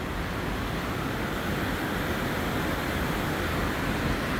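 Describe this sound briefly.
Steady rushing of the Caribbean Princess's churning wake below the stern, mixed with wind.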